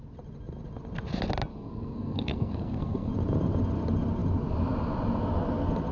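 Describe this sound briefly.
Street traffic.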